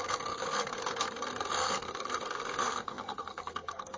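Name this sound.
clock movement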